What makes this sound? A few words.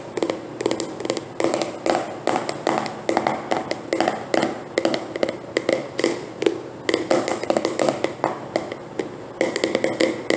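nail tapping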